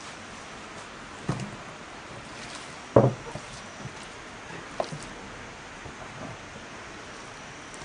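Handfuls of chopped raw meat and lamb fat dropped into an enamel bowl: a few soft thuds, the loudest about three seconds in, over a steady background hiss.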